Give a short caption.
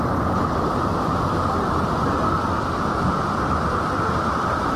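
Steady rush of river water pouring down, an even, unbroken noise.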